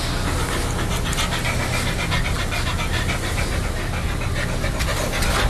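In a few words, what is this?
dog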